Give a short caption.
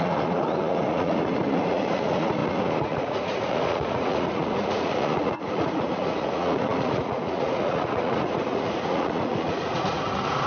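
JR Hokkaido 733-series electric multiple-unit train, two sets coupled, passing close by with rapid clicks of wheels over rail joints.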